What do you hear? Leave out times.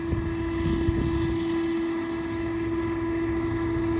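Rear-end GE ET44ACH diesel locomotives working hard, pushing a loaded coal train up a steep grade.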